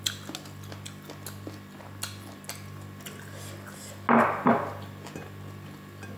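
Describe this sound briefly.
A person eating whole prawns by hand: chewing, sucking at the prawn heads and crunching shell, with scattered short clicks and knocks.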